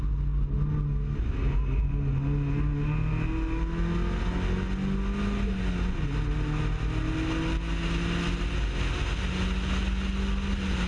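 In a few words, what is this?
car engine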